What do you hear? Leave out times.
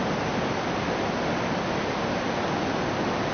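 Loud, steady rush of floodwater from a river in spate, an even noise that doesn't let up.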